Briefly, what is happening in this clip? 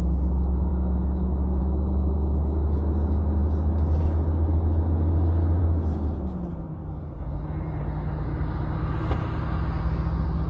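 Heavy truck's diesel engine heard from inside the cab while driving.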